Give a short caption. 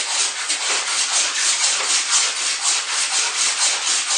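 Hand rubbing on a small metal sculpture figure to polish and re-shine it.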